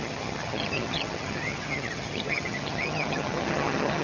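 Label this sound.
bird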